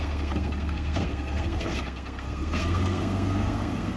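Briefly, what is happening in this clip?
LNG-fuelled Peterbilt 320 garbage truck's engine running, its level swelling and easing several times, with scattered knocks and clanks.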